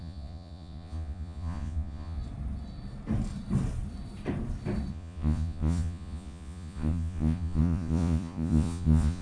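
Tram heard from inside the passenger car, running with a steady low rumble. From about three seconds in, a string of irregular knocks from the wheels on the track comes in, growing louder toward the end.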